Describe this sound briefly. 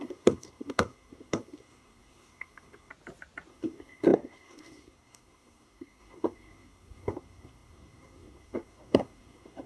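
A small cardboard box being picked and pried open by hand: irregular scratching, crackling and small knocks with short pauses between them.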